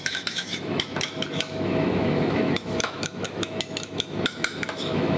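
Kitchen work: quick, irregular knocks and clinks of utensils on hard surfaces in two runs, the second starting about two and a half seconds in, over a steady hum.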